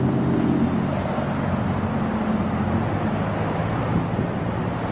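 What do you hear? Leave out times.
Airbus A320-family jet airliner rolling out on the runway after landing, its turbofan engines giving a steady rushing noise with a low hum that drifts in pitch.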